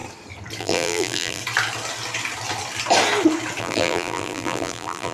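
A metal ladle stirring thick tamarind curry in a metal pot: the liquid sloshes, and the ladle clinks against the pot a few times. The stirring starts about half a second in, and the loudest clink comes about two and a half seconds in.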